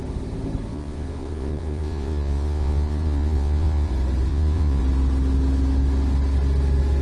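2006 Toyota Aygo engine revved up and held at raised revs, a low steady rumble growing gradually louder.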